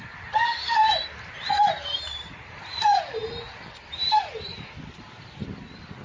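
Kangal dog whimpering in a series of about five short whines, each falling in pitch, as its neck fur is trimmed with scissors.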